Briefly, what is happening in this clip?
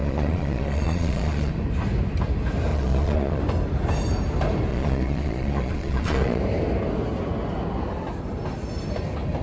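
Freight train of covered hopper and tank cars rolling slowly past, steel wheels clicking over rail joints and switches over a steady low rumble, with short wheel squeals now and then.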